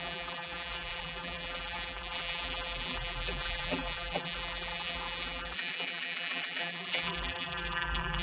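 A steady low background hiss, then, about five and a half seconds in, a quick run of about ten sharp clicks at roughly eight a second, lasting a second and a half: a ratchet wrench being worked on the new double-belt engine pulley as it is fitted.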